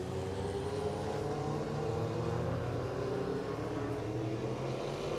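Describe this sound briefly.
Race car engines running hard as several cars pass, the engine note climbing again and again as they accelerate.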